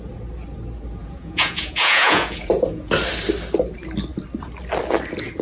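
A man swigging beer from an upturned glass bottle: liquid sloshing and gulping, with a sudden loud rush about two seconds in, a hissing stretch soon after, and scattered small clicks.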